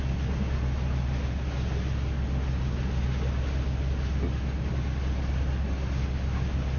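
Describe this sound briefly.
Sailboat under way: a steady low hum under wind and water noise.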